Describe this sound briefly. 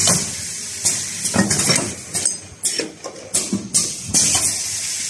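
Automatic pneumatic sauce filling machine running: irregular clacks of its air cylinders and jar stops with short hisses of released air, while plastic jars clatter along the conveyor.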